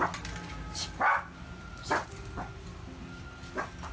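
A toy poodle barking in alarm at a stranger in the house: four short, sharp barks about a second apart, the second the loudest.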